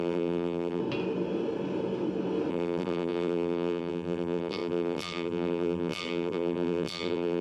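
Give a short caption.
Hammer blows on a blacksmith's flatter, driving it against the steel of a forged sickle blade on the anvil to smooth out the hammer marks.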